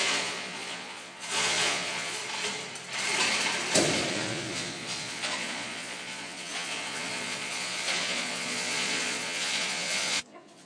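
Hoist mechanism lifting or lowering a 1.5-tonne oil-shale mine cart on straps, rattling in short spurts and then steadily, with one sharp metal clank about three and a half seconds in; it cuts off suddenly near the end.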